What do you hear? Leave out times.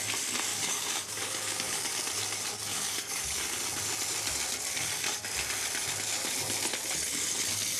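Battery-powered walking caterpillar toy (GoGo Teku Teku Imomushi) running: a steady, dense mechanical clatter of its motor and plastic segments, with many small clicks.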